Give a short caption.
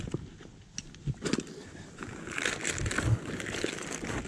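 Fabric rubbing and crinkling against the camera's microphone in irregular bursts, with soft footsteps on dirt.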